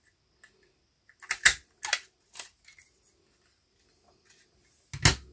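Plastic lever craft punch clacking as it is worked with paper caught in its cutter: three sharp clacks in quick succession about one and a half seconds in, then one more knock near the end.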